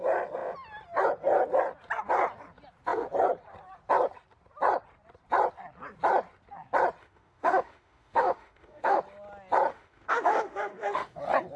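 Rottweiler barking steadily and repeatedly at a protection-training helper in a bite sleeve, a run of sharp, loud barks about two a second, as in a hold-and-bark exercise.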